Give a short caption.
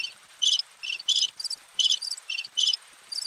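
Insect chirping, like a cricket.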